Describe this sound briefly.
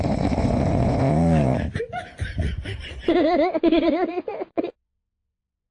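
A sleeping golden retriever puppy snoring in long, noisy breaths.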